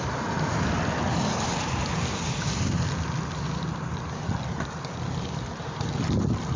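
Wind buffeting the microphone of a bike-mounted camera, with BMX tyres hissing over wet tarmac. A sharp knock comes near the end.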